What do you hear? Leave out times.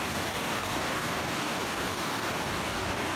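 Steady rushing of a waterfall and rapids pouring over rock, even and unbroken throughout.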